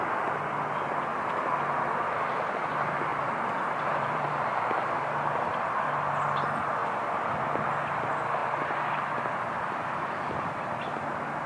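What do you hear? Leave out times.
Steady outdoor background noise, an even hiss.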